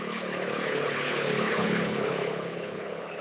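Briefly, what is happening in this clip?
A motor vehicle passing close by on a road.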